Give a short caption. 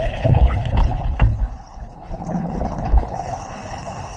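Water gurgling and rushing against an underwater camera housing.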